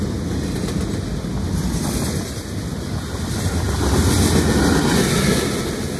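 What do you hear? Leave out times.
Norfolk Southern freight train's cars (covered hoppers, centerbeam flatcars, tank cars) rolling past at speed: a steady rumble of steel wheels on rail, with rhythmic clickety-clack as the wheel trucks cross rail joints.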